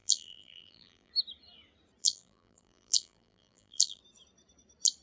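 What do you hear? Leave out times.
Zitting cisticola calling.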